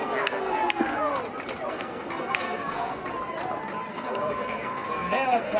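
Baseball spectators chattering and calling out, many voices overlapping with no clear words, and a long steady high note running through the middle.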